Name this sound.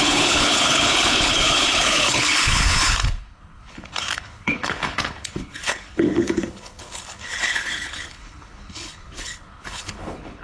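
cordless drill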